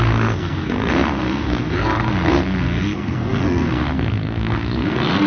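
Motocross dirt bikes racing on a dirt track, their engines revving up and falling back again and again, about once a second, as the riders work the throttle over jumps and through corners.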